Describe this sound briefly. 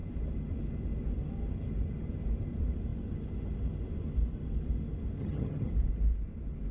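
Jet airliner heard from inside the cabin while taxiing: a steady low rumble of the engines and the wheels rolling on the taxiway, with a faint high steady whine.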